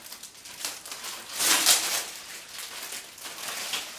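Protective plastic film being pulled off and crinkled in the hands: a run of rustles and crackles, with one louder crackling rustle about two seconds in.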